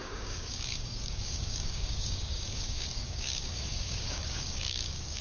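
Meadow insects chirring steadily, with a few sharper chirps standing out, over a low rumble.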